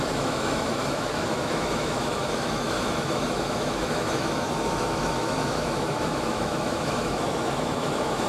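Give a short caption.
Jet aircraft noise: a steady, loud, even rushing sound with no breaks.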